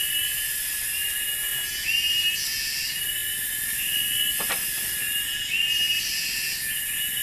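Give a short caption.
Forest insects calling.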